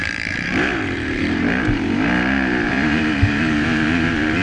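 Honda CRF250R motocross bike's single-cylinder four-stroke engine revving hard from onboard. The revs rise and fall about a second in, then hold high with the pitch climbing slowly as the bike accelerates.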